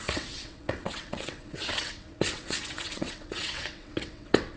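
A hand mixing a dough of baking mix, shredded cheddar and milk in a mixing bowl: irregular soft squishing and rustling, broken by a dozen or so sharp knocks and clicks of hand and bowl.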